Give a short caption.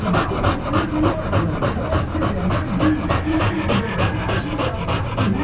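American Pit Bull Terrier panting hard with its tongue out, quick breaths in an even rhythm.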